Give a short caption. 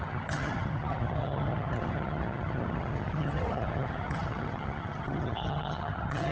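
A jokgu rally: the ball thuds off players' feet and bounces on the artificial turf now and then. Players shout and call to each other throughout.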